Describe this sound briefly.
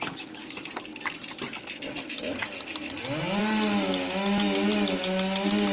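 A plush toy shaken in front of a puppy gives a fast, even rattling that grows louder.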